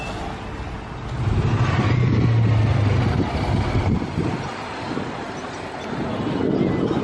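Street traffic: a motor vehicle passes close by with a low engine hum, loudest between about one and a half and three and a half seconds in. Another vehicle approaches near the end.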